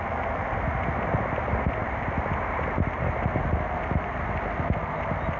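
Footsteps on concrete, uneven knocks about one or two a second, over a steady background hiss.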